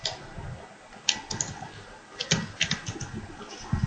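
Computer keyboard typing: a handful of separate keystrokes spread through the seconds, some in quick pairs and triples, as a number is typed into a field.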